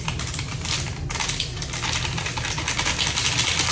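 Crystal-growing powder pouring from a paper packet into a bowl of hot water: a dense, rapid crackle of tiny clicks, thickening partway through, as the crystals hit the water and pop while they dissolve.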